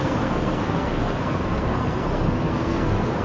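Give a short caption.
Ocean surf: a steady, even rush of waves breaking on the beach.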